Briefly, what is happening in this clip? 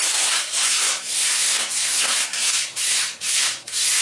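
A home-forged machete edge, finished at 1,000 grit, slicing through sheets of glossy leaflet paper.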